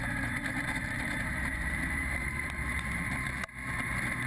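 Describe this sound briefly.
Side-by-side utility vehicle running as it drives over a dirt track, with a whine that rises and falls as it speeds up and slows.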